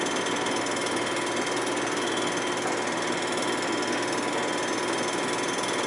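Machine tool running steadily while a cutting bit takes a facing cut across the gasket surface of a Harley-Davidson Sportster 1200 engine part, with a steady high whine over the cutting noise. The bit is dull and tears the metal, leaving a rough finish.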